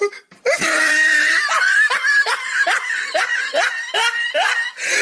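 High-pitched laughter: about a second in, a short held squeal breaks into a run of quick laughing bursts, two to three a second, each falling in pitch.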